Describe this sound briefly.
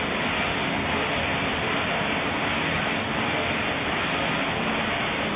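Many Stoll computerized flat knitting machines running at once: a loud, steady mechanical din.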